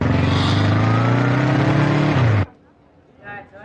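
Motorcycle engine running under acceleration, its pitch rising gently for about two seconds, then dropping as the sound cuts off abruptly. A few brief spoken words follow near the end.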